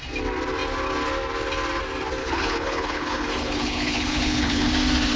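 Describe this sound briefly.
Steam locomotive's bell ringing in short strokes.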